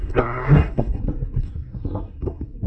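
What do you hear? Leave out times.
Clicking, knocking and rattling of a VW dune buggy's shift linkage as the shifter is worked by hand in the centre tunnel, the shift rod tube dragging on a bracket so it won't rotate properly.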